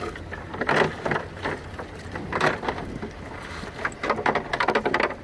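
Irregular splashing and sharp knocks from a fishing net being handled in shallow water, with a quick run of splashes and knocks near the end.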